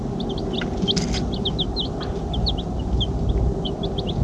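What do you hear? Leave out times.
Young Rhode Island Red chicks peeping: many short, high chirps, scattered and overlapping, over a low rumble that swells at times.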